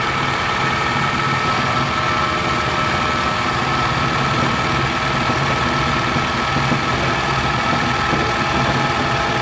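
1972 Elna Supermatic SU 62C sewing machine running steadily at speed, its motor and needle mechanism stitching a close, full-width zigzag satin stitch through fabric. The machine stops suddenly right at the end.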